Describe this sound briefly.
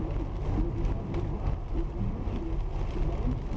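Steady road noise inside a car driving on a rain-soaked highway: low engine and tyre rumble on the wet road, with rain on the windshield.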